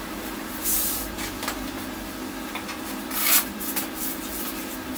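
Short rustles and scrapes of a plasma cutter's torch cable being handled and moved over the bench, the loudest a little past the middle, over a steady low hum. No cutting is heard.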